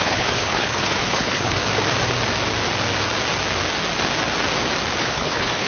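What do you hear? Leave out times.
A steady, even hiss that does not change, with no distinct knocks, voices or other events.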